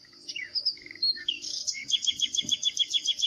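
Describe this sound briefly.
Birds chirping.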